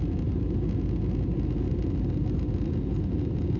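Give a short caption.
Steady low rumble of jet engines and rushing air inside an airliner cabin during the climb.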